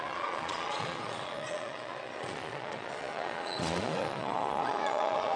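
Futsal ball being kicked and bouncing on a wooden sports-hall floor amid shouting voices of players and spectators, with a solid thump about three and a half seconds in. The shouting grows louder near the end as play presses toward the goal.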